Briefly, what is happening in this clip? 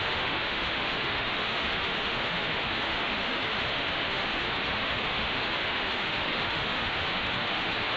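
Steady, loud wind rush over the microphone of an action camera on a motorcycle at motorway speed: an even hiss throughout, with no engine note standing out.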